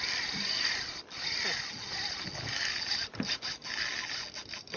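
Spinning reel being cranked while a micro-jig is worked, its gears whirring and clicking, with wind and sea noise behind; the winding dies away near the end.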